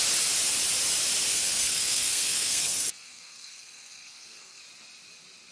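The Instant Pot IP-DUO60 electric pressure cooker's steam release valve, turned to venting for a quick release, blows out a jet of steam with a loud, steady hiss as the built-up pressure escapes. The hiss cuts off suddenly about three seconds in. A much fainter hiss follows, then a single click near the end.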